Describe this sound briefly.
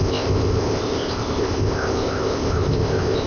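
Steady hum of a honey bee colony inside an observation hive. The colony is on the point of swarming, with virgin queens piping in their cells. Faint short high chirps are scattered through the hum, with a few soft knocks.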